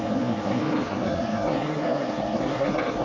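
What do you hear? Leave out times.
Locomotive turntable turning with a BR 86 steam locomotive and a Köf diesel shunter on it: a steady mechanical hum and running noise, with a couple of light knocks.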